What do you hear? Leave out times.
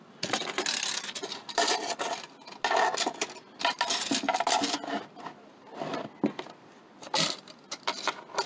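Craftsman steel tape measure being handled: the blade pulled out and laid across a wooden board.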